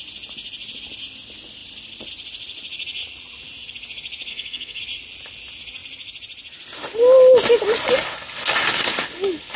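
A faint steady high insect chorus, then from about six and a half seconds in loud rustling and crackling of leaves and twigs as someone pushes through dense undergrowth, with a few short pitched calls mixed in.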